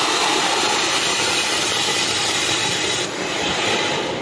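Ground fountain firework hissing steadily as it sprays sparks, then dying away sharply at the very end.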